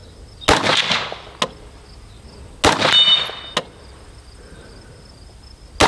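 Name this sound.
rifle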